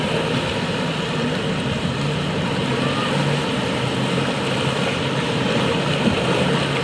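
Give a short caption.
Motorboat engine running at speed with a steady low drone, under the rush of spray and breaking waves as the hull crashes through rough inlet chop, and wind on the microphone.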